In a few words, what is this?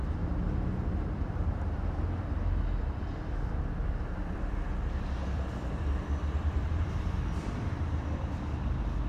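diesel engine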